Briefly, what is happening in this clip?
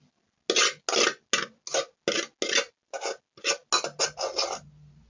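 Metal spoon scraping scrambled egg out of a pot.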